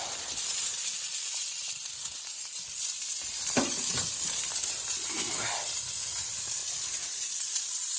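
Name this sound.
wood stove fire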